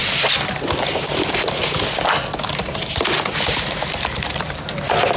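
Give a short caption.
Typing on a laptop keyboard: a string of quick, irregular key clicks.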